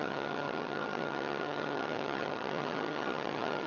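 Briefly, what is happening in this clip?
Standing locomotive's cooling blowers running steadily, a loud even rush of air with a steady high whine over it.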